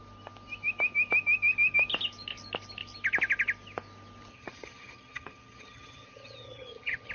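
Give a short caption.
Birds chirping.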